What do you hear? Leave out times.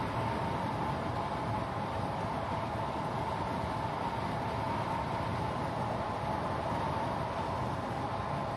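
Steady engine and road noise from inside a semi-truck cab driving on wet city streets.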